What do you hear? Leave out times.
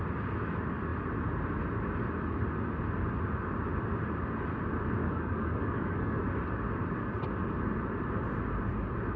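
Steady, unchanging road and engine noise of a moving vehicle.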